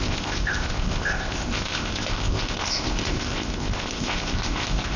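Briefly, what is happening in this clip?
A flock of sheep moving about on stony ground: scattered clicks and shuffles of hooves and bodies, with a few faint bird chirps.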